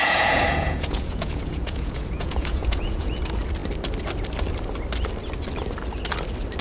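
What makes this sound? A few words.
footsteps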